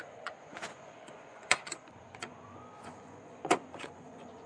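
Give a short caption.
Irregular sharp metallic clicks and clinks of an open-end wrench on the steel brake line flare nuts at a brake master cylinder, as the fittings are worked loose.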